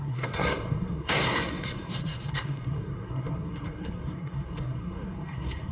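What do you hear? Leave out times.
A concrete building block set down on a steel rod on a metal welding table.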